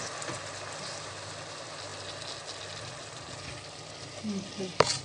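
Chicken, onion and grated tomato sizzling in oil in an aluminium pot, stirred with a wooden spoon: a steady frying hiss that slowly eases. There are two sharp knocks near the end.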